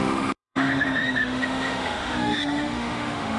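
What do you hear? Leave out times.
Motorcycle engines revving up and down over and over during stunt riding.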